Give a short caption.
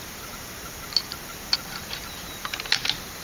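Scattered sharp clicks and clacks from a bolt-action rifle being handled at the bench.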